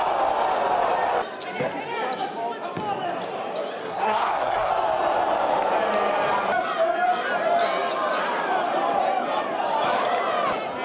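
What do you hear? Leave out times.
Live basketball game sound in a gymnasium: a basketball being dribbled on the hardwood under the crowd's chatter and shouts.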